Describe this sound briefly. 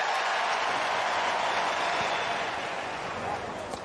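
A long tennis rally on a hard court.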